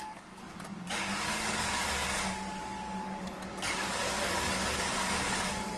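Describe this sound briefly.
The 3.0-litre 24-valve V6 of a 2003 Ford Taurus idling.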